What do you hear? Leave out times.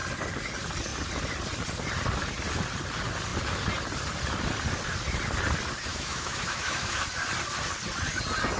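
Motorboat running at speed: a steady rush of wind buffeting the microphone and water spraying, with the motor running underneath.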